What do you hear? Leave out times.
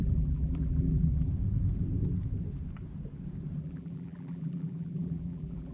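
Low rumble of wind on the microphone over the steady hum of a bass boat's electric trolling motor.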